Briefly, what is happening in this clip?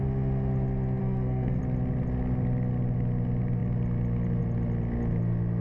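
Aprilia SX 125 single-cylinder four-stroke running through an Arrow racing header and Arrow Thunder slip-on exhaust while riding.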